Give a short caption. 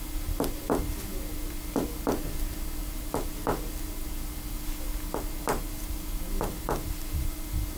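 Clinical finger percussion over the liver.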